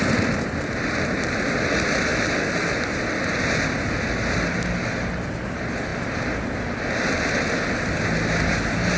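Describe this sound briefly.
Weco Potzblitz fountain battery burning.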